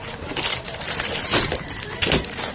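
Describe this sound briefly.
Paper bag and plastic-wrapped multipacks of fun-size candy bars rustling and crinkling as they are handled and lifted out, with irregular crackles throughout.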